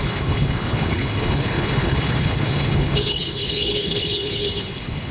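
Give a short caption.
Motorbike and traffic engines running steadily at a fuel station.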